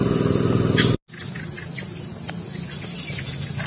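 Steady high-pitched chorus of insects, with a few faint short chirps scattered through it. For about the first second a louder low hum lies underneath. The sound then drops out for an instant, and the insects carry on alone, quieter.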